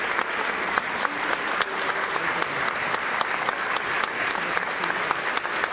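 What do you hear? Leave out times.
Concert audience applauding: many hands clapping in a dense, steady stream.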